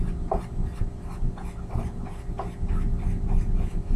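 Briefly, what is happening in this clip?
Irregular rubbing and scraping strokes with many small clicks, over a steady low hum.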